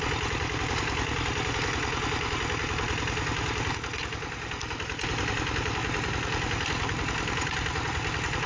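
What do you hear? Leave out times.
Quick G3000 two-wheel hand tractor's single-cylinder diesel engine running steadily under load as its cage wheels plough through paddy mud, with a few brief dips in level.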